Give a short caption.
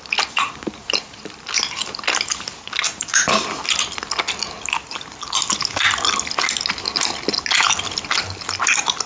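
A person chewing a mouthful of food close to the microphone.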